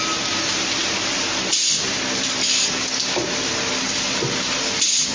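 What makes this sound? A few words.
pneumatic press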